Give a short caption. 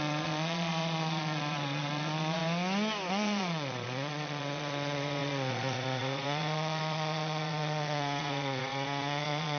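Chainsaws running at full throttle, ripping logs lengthwise along the grain.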